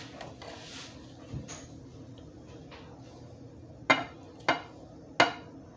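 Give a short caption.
Metal kitchen tongs clinking and scraping against a frying pan while scooping out sautéed mushrooms and onions.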